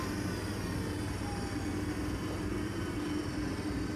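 Two Nice Robus sliding-gate motors running together off the remote, a steady mechanical hum. Both run at once because they are set up as master and slave.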